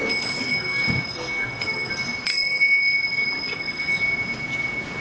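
A pair of small hand cymbals struck together a few times, each strike renewing a long, steady, high ring; the sharpest strike comes just under two and a half seconds in.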